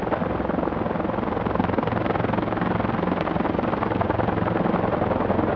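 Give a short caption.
Helicopter flying overhead.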